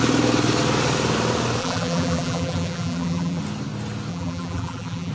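A motor vehicle engine running, loudest at the start and fading over a few seconds, with a drop in pitch about two and a half seconds in.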